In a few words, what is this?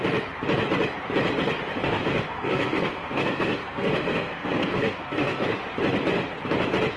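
train wheels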